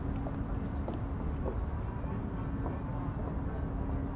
paris pont des arts, tourists, akkordeon, water
Paris, France, 22 June 2010